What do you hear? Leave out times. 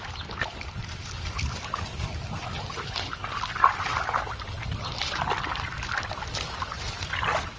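Hands groping and sloshing through shallow muddy water, making irregular small splashes and water sounds.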